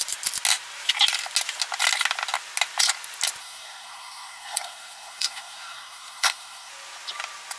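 Light metallic clicks and ticks of small metal parts being handled: a shim and set screw being fitted into a DINSE connector on a welding cable. The clicks come thick and irregular for the first few seconds, then thin out to a few scattered ticks.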